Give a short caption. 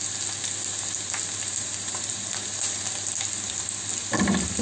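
Chopped onions sizzling gently in butter in a nonstick frying pan, being sweated soft rather than browned.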